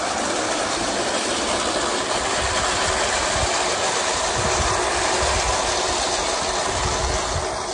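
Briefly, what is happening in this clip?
Bassett-Lowke clockwork 4-4-0 tinplate locomotives running with short tinplate trains: the steady whirr of the wound-up spring motor and the rattle of tinplate wheels on the rails.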